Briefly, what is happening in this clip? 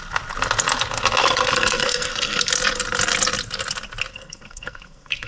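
Leftover water draining out of the ports of a removed boiler plate heat exchanger and splashing into a plastic bowl as the plate is tilted, with small clicks and knocks from handling the metal plate.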